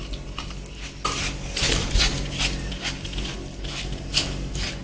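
Silicone spatula scraping thick yogurt out of a plastic cup and pressing it into dry semolina in a bowl: soft, irregular scraping and squishing strokes.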